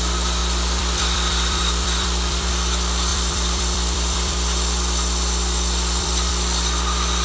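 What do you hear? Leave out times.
Vibratory bowl feeder running: a steady low hum from its drive with a continuous rattle of tubes travelling up the bowl's spiral track and along the linear feed track.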